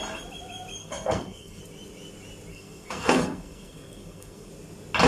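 Non-stick frying pan being moved about on a gas stove's metal grate: four short scraping knocks, the last two the loudest.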